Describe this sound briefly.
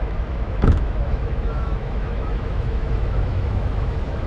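Steady rumble of idling vehicle engines and road traffic.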